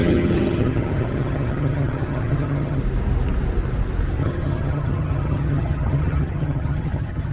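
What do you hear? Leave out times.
City street traffic: a steady low rumble of passing cars.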